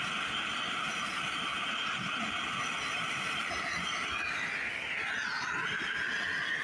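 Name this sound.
gas torch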